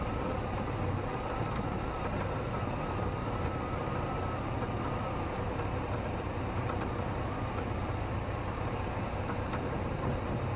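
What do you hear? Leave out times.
Cessna 150's Continental O-200 four-cylinder engine running at idle power, with propeller and steady wind rush on the outside microphone, through the landing and rollout. A single sharp knock comes a little before the midpoint, and after it the high hiss is weaker.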